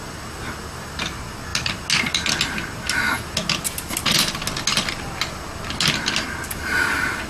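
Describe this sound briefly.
Coloured pencil working over drawing paper, a soft scratching broken by irregular light clicks and taps as the pencil strikes and lifts from the page.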